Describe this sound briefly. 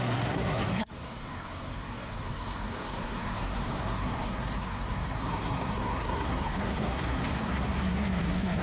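Truck diesel engines working through deep mud.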